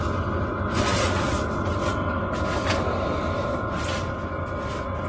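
Diesel air heater running steadily: a blower fan's whine over a low hum, with a few brief rustles.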